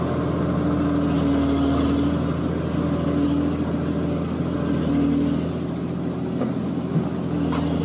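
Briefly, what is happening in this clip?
Loaded diesel dump truck's engine pulling away along a dirt road, a steady low drone with its pitch shifting a little.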